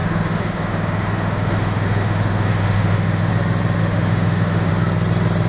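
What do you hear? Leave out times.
Small recoil-start engine running steadily while it belt-drives a 24-volt, 65-amp marine alternator under a light charging load, during the engine's break-in run.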